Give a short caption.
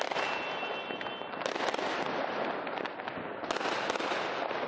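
Fireworks display.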